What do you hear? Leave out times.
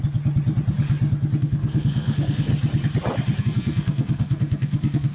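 A 200cc Lifan single-cylinder four-stroke motorcycle engine idling steadily at a constant speed, with no revving.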